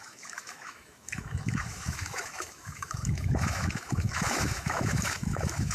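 Water splashing and sloshing as a cast net holding large tilapia is hauled through the shallows, the fish thrashing in it. It starts faint and grows louder and busier from about a second in.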